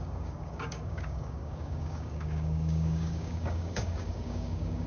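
A steady low mechanical rumble that swells briefly about halfway through, with a few sharp clicks, the loudest about four seconds in.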